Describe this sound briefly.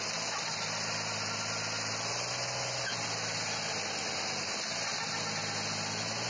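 Sonalika tractor's diesel engine working under load, hauling a loaded trolley through heaped soft earth. Its pitch keeps rising and falling as the engine speed changes.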